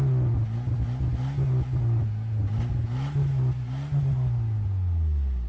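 A motor revving up and down several times, its pitch rising and falling, then dropping lower near the end.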